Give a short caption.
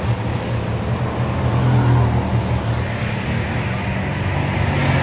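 Thunder Bomber stock car engine running hard on track: a steady low drone, with a higher rushing noise that swells and fades several times.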